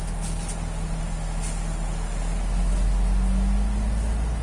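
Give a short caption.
A bus's engine and drivetrain heard from inside the cabin.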